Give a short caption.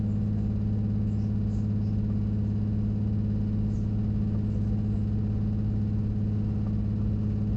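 Diesel regional train running, heard from inside the carriage: a steady low engine hum with rumble.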